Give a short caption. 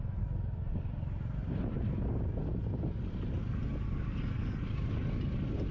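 Small motorcycle running at riding speed while carrying three people, under heavy wind rumble on the microphone, with a faint steady engine whine.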